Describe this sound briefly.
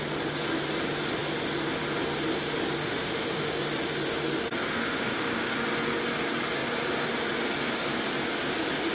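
Multi-blade granite block cutter running, its gang of large circular saw blades grinding steadily through a granite block as a loud, even whirring rush.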